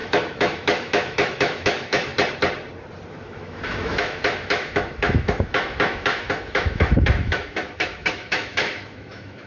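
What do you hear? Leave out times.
Hammer blows on sheet steel, shaping a rust-repair panel on a pickup's bed side.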